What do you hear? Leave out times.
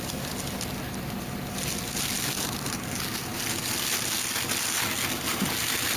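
MAN NL223 city bus's diesel engine idling steadily while the bus stands still.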